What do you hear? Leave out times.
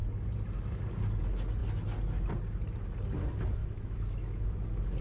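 A boat's engine idling with a steady low hum, while water sloshes along the hull and slaps against it a few times.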